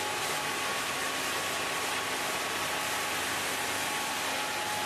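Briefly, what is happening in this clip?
A plastic pelletizing line running: the steady drone of its extruder and drive motors, with a few steady whining tones over a constant hiss.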